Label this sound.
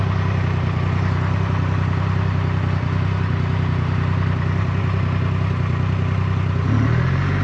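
motorcycle engine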